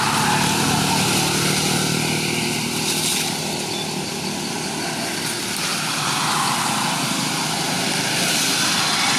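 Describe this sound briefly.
Distant engine hum passing by, a low motor drone that swells and fades.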